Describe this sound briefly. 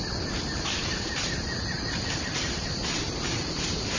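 Rainforest insect chorus: a steady high-pitched trill.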